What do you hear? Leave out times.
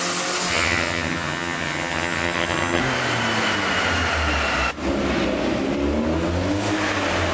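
Hyundai Genesis Coupe 2.0T's turbocharged four-cylinder engine, running a larger 20G turbo, under load on a chassis dyno.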